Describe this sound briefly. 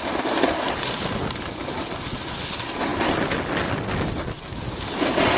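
Edges sliding and scraping over packed, groomed snow on a fast downhill run, with wind buffeting the microphone.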